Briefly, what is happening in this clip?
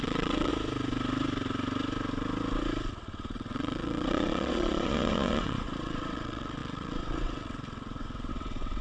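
KTM 500 single-cylinder four-stroke dirt bike engine under way, heard from the rider's helmet camera.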